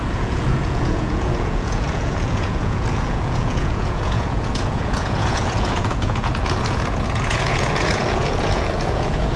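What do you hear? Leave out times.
Steady low rumble of city traffic noise.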